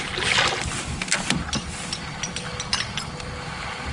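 Brass-bladed TR Custom flaptail topwater lure working across calm water on the retrieve: a faint splashing wash with scattered clicks and ticks, the sharpest click a little over a second in.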